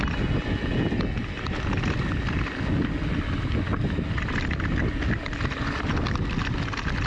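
Mountain bike riding on a dirt trail: wind rushing over the microphone, with tyre noise and the bike's frequent rattles and clatters.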